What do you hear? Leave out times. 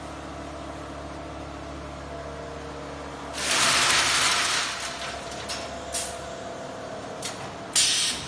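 Automatic jigsaw-puzzle bagging machine running with a steady hum.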